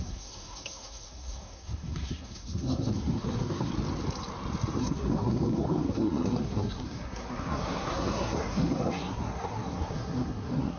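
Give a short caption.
Water from a whale-sculpture fountain splashing into its stone basin.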